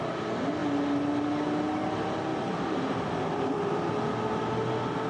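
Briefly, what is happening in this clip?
Road and engine noise heard from inside a moving car: a loud, steady rush with a few held tones that shift slowly in pitch.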